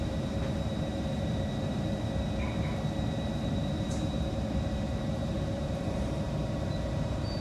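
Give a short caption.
Inside a Kawasaki C151 metro train car as it comes to a stop.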